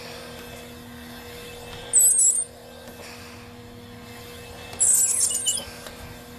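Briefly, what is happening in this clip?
Kärcher window squeegee vacuum's small electric motor running with a steady low hum.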